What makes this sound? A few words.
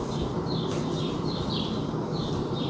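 chirping animal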